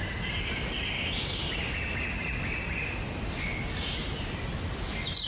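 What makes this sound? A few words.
bird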